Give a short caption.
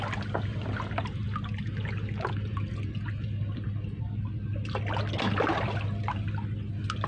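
Humphead (Napoleon) wrasse splashing at the surface of a floating net cage as they snatch at food.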